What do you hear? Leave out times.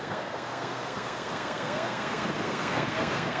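Whitewater of a Colorado River rapid.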